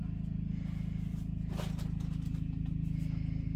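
A steady low hum, with a short rustling noise about one and a half seconds in.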